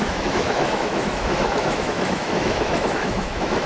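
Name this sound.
passenger train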